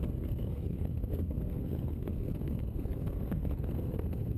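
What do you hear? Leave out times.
Steady low rumble of wind buffeting a motorcycle-mounted microphone, mixed with the engine and road noise of a touring motorcycle riding along a highway.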